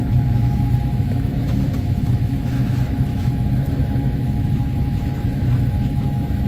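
Steady low background hum with a faint thin steady tone above it, with a single sharp click at the very end.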